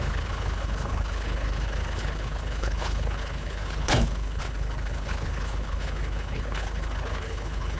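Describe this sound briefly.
Tractor's diesel engine running under way.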